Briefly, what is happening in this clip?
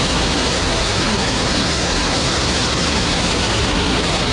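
Steady rush of flowing stream water.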